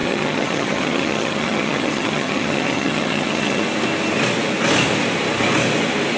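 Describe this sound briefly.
Farm tractor's engine idling steadily while its front loader holds a raised Volkswagen Beetle body.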